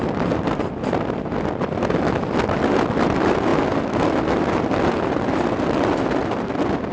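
Wind buffeting the microphone held out of a moving passenger coach's window, over the steady rumble of the train running along the track.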